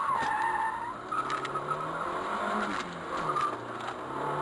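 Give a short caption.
Car engine revving hard, its pitch rising and dropping again and again as it accelerates and brakes through a course of tight turns, with the tyres squealing loudly in several of the turns.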